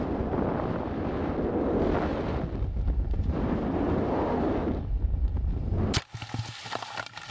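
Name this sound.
payload landing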